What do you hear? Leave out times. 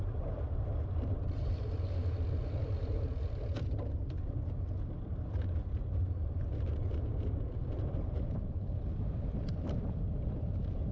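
Steady low rumble of wind buffeting the microphone of a camera on a moving bicycle, mixed with tyre noise from the path.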